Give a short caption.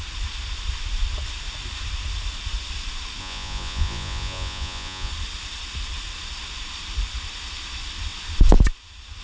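Low rumble of wind and handling noise on a camera carried up a rocky slope, over a steady hiss.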